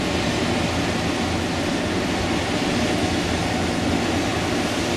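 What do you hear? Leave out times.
Steady drone of river-ship engines and machinery: a low hum under an even hiss of wind and water.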